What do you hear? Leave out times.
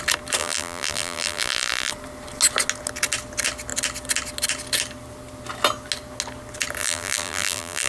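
Chef's knife dicing a fennel bulb on a wooden cutting board.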